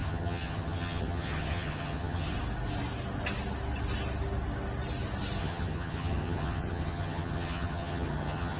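Meat sizzling on a flat iron griddle, with metal spatulas scraping across the plate and turning it in repeated strokes, and one sharp metal tap about three and a half seconds in.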